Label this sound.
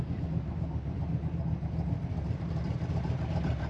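engine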